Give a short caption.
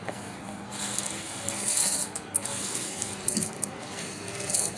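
Dry chana dal, lentils, almonds and whole spices poured by hand into a stainless steel mixer-grinder jar, the grains rattling against the metal in several pours.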